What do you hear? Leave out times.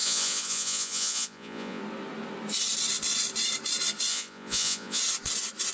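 Electric arc welding of steel: several short tack welds, each a burst of crackling hiss, some stuttering on and off.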